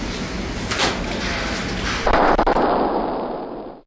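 A sudden loud slam a little past two seconds in that rings on and fades over about a second and a half, over low steady room noise with a small click about a second in.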